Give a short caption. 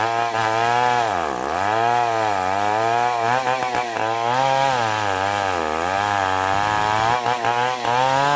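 Large two-stroke chainsaw ripping lengthwise along a matoa log, the engine running hard under load.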